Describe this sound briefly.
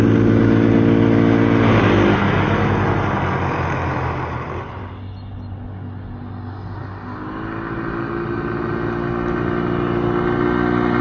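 Small ATV engine at high revs as the quad speeds toward and past. The first run builds to a peak and breaks off suddenly.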